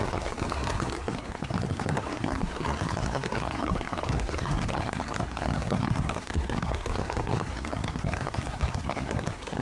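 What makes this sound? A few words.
rain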